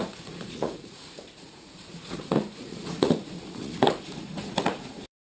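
Footsteps of 5-inch-heeled suede boots on a wooden kitchen floor: about six slow, uneven steps, each a separate knock.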